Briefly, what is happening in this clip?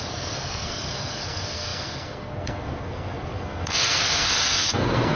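Steady industrial hiss.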